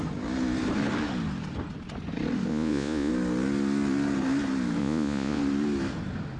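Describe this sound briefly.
Motocross bike engine under hard riding, revving up and falling off again and again as the throttle is worked through acceleration, shifts and throttle-offs.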